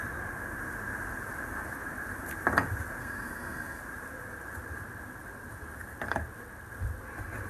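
Small pieces of engraved plywood being handled: a few light clicks and knocks, one about three seconds in and two more late on, over a faint steady hiss.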